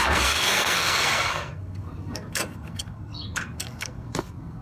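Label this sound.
motorcycle starter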